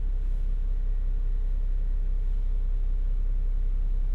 Soundscapes > Urban
As heard sitting on the number 9 bus to Southampton.
bus, Southampton, UK, transportation, transport, engine, vehicle